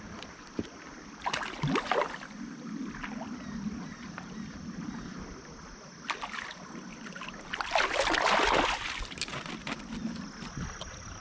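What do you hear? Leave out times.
Water splashing in a small trout stream as a hooked rainbow trout thrashes and is landed.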